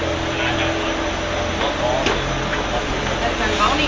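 Ice arena ambience: a steady low machine hum with a held tone that fades about halfway through, under faint distant voices.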